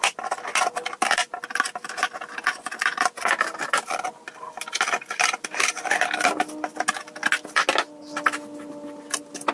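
Scissors snipping into a paperboard chicken bucket: a run of sharp, irregular snips, one to three a second. A faint steady hum joins about halfway through.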